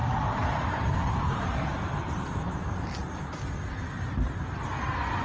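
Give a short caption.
Road traffic: two passing vehicles swell and fade in turn over a low rumble.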